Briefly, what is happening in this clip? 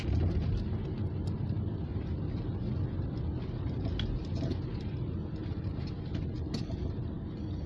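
A moving car's steady low rumble of engine and tyres on the road, with scattered light clicks and knocks.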